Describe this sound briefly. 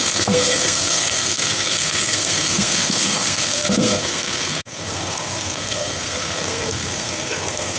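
Chopped spring onions sizzling in hot oil in a metal pot, stirred with a wooden spoon that scrapes and knocks against the pot now and then.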